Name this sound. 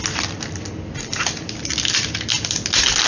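card pack wrapper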